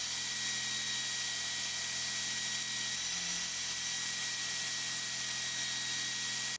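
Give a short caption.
Electric drill spinning a disc wheel fixed in its chuck, with a steady motor whine.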